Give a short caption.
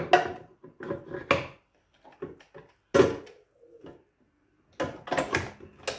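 Hard plastic Ninja blender parts knocking and clattering as they are handled: the stacked blade assembly sits in the plastic pitcher while a lid is moved about. A series of separate sharp knocks.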